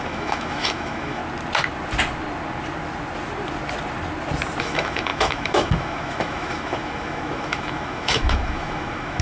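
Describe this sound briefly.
Scattered plastic clicks and knocks from handling a Bosch GDR 10.8-LI cordless impact driver and its slide-in 10.8 V battery pack.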